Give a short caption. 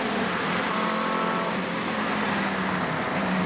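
Audi Sport quattro rally car's turbocharged five-cylinder engine revving hard at speed, its pitch climbing and dropping repeatedly with gear changes, over several separate passes that change abruptly from one to the next.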